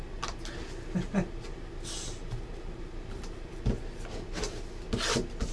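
Trading cards and a shrink-wrapped card box being handled on a tabletop: scattered light taps and clicks, a brief rustle about one and a half seconds in and a soft knock about three and a half seconds in, over a steady low room hum.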